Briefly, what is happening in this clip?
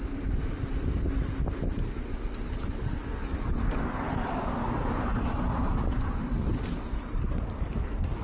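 Wind rumbling on the microphone of a bicycle-mounted camera while riding along.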